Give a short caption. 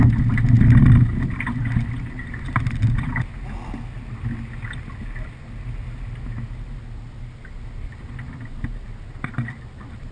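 Choppy lake water lapping and slapping against an aluminium fishing boat's hull, with wind on the microphone.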